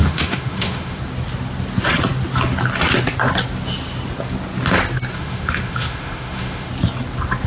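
Puppy chewing on a bunch of leafy sticks: faint, irregular crackles and snaps of the twigs in its teeth, loudest about four and a half seconds in.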